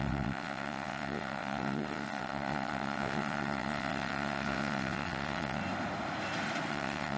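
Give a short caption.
Kubota combine harvester running, its engine and machinery making a loud, steady drone.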